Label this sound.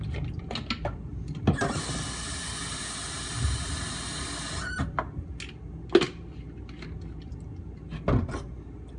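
water tap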